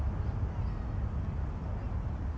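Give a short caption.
Steady low rumble of wind on the microphone.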